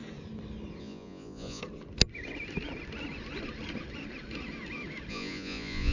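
Fishing rod handled and cast from a kayak: a single sharp click about two seconds in, then a loud low rumble near the end as the rod swings overhead, over a faint wavering high tone.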